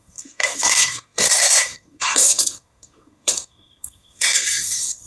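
Steel utensils scraping and clinking as chopped muskmelon is pushed off a steel plate into a steel pan of thickened milk, in a series of short scrapes.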